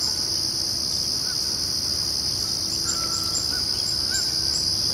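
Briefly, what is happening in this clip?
Steady high-pitched summer insect chorus, with faint bird calls coming and going underneath.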